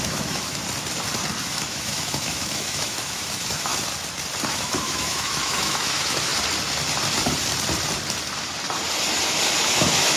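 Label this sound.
firework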